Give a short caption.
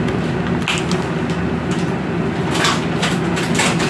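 Thin plastic bag crinkling and rustling in irregular crackly bursts while flour is tipped out into a stainless steel bowl, over a steady low hum.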